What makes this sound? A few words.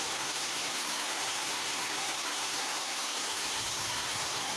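rain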